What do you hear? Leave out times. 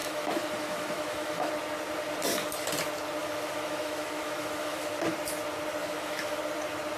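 Sharp clicks and knocks at irregular intervals, a dozen or so, from hand work stretching a canvas, over a steady low hum.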